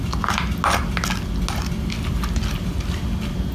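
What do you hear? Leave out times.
A silicone spatula scraping soaked lentils out of a bowl into a nonstick pan and pushing them around, with a few light clicks and knocks of the spatula against the bowl and pan.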